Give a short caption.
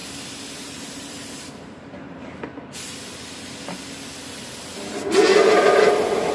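HVLP spray gun hissing steadily as compressed air atomises paint, cutting out briefly a few times as the trigger is released.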